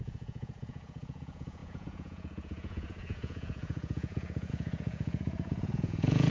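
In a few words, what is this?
motorcycle engine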